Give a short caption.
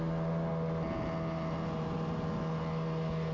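25-horsepower outboard jet motor running at a steady cruising speed, driving an inflatable raft along a river.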